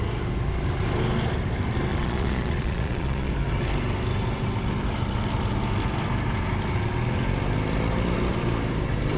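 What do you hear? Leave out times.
Honda GX200 single-cylinder engine in a Baja Reaction running under load.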